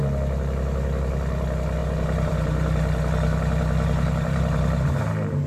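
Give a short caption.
Next-Gen Ford Ranger Raptor engine running through its upgraded exhaust.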